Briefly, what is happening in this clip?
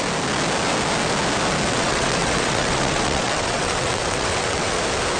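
Roar of the Ares I-X's solid rocket motor during the climb after liftoff, a steady rushing rumble.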